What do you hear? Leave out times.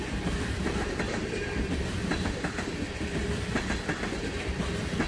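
Norfolk Southern freight train of tank cars and covered hoppers rolling past, its wheels clattering over the rail joints in a steady repeating clickety-clack.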